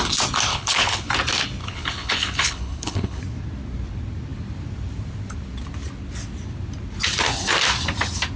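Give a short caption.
A letter and its packaging being handled.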